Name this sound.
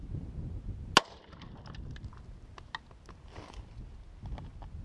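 revolver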